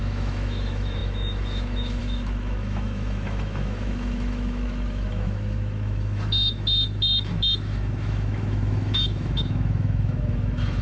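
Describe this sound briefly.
Crawler excavator's diesel engine running steadily as it digs, its hum rising and falling as the hydraulics work the boom and bucket.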